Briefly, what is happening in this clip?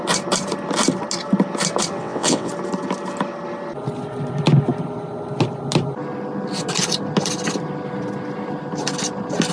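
A knife cutting onion and tomatoes on a wooden chopping board: irregular sharp knocks of the blade against the wood.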